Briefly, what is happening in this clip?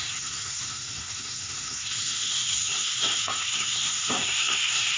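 Prawns and chopped tomato sizzling steadily in hot mustard oil in a nonstick frying pan, stirred now and then with a silicone spatula.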